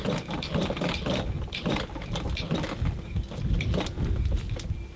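Hydraulic hand crimper being pumped to crimp a lug onto a heavy DC battery cable: an uneven run of mechanical clicks and knocks, roughly two or three a second.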